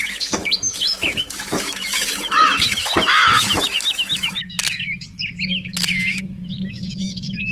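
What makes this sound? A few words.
birds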